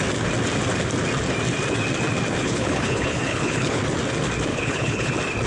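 Dense, steady roar of a large crowd of protesters shouting and cheering together, with several high held tones sounding over it at intervals.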